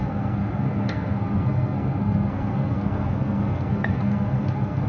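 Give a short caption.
Breaded chicken pieces deep-frying in hot oil.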